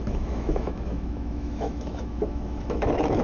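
Handling noise from an airsoft rifle being lifted out of its moulded foam box insert: scattered light clicks and knocks, with a louder scuffing rustle about two and a half seconds in.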